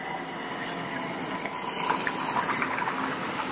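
Steady outdoor noise with the faint, even hum of a motor running at a distance.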